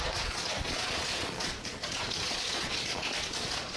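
Shiny plastic mailing envelope crinkling and rustling as a box is slid into it, with small crackles of the film throughout.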